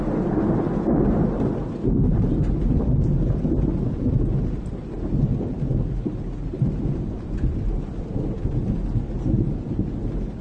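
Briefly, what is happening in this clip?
Thunderstorm field recording.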